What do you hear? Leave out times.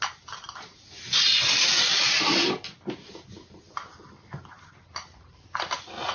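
Small plastic clicks and knocks from a hot glue gun's plastic housing being handled and worked apart, its screws already out.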